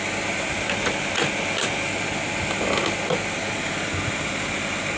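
Cassette being loaded into a homemade cassette tape deck: a series of sharp plastic clicks, the two loudest about a second in as the tape is seated and the cassette door snapped shut, then lighter clicks of fingers on the deck's controls about a second and a half later. A steady faint hiss runs underneath.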